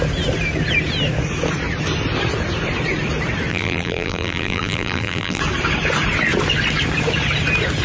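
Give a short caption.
A large flock of chickens clucking and calling together in a continuous chorus, with a few louder calls standing out now and then. A steady low hum runs underneath.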